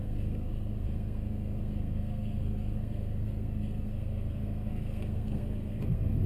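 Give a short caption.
Steady low engine idle heard from inside a car's cabin.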